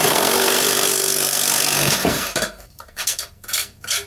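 Reciprocating saw with a fine-tooth metal-cutting blade cutting through PVC pipe, then winding down about two seconds in. A knock follows, then short scraping strokes as a knife trims the burrs from the cut pipe end.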